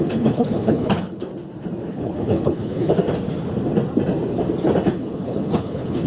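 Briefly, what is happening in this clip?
Indian Railways passenger coaches rolling past close by: a steady rumble of the moving train with continual clickety-clack of the wheels over the rail joints.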